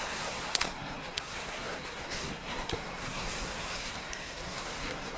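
Small waves splashing and washing against the rocks of a jetty, a steady wash of noise with a few light clicks.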